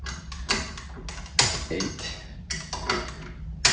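Click-type torque wrench ratcheting as cover bolts are run down, breaking over with a click as each reaches its set torque of 100 inch-pounds. A string of sharp metallic clicks, a few a second.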